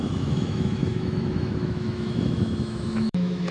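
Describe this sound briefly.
Electric ducted fan of a radio-controlled model jet whining steadily in flight over a rushing noise.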